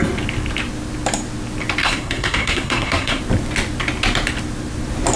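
Typing on a computer keyboard: a run of quick, irregular key clicks that stops about four and a half seconds in.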